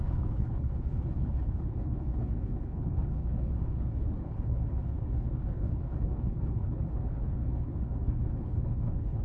W 125 St/12 Av, New York, NY, USA - Inside a water pipe on Riverside Drive Viaduct 2
Sounds of Riverside Drive Viaduct recorded by placing a zoom h6 inside a water pipe.
10 November 2019, 13:50